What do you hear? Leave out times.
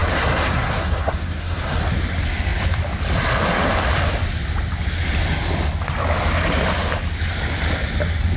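Small sea waves breaking and washing up on a sandy shore.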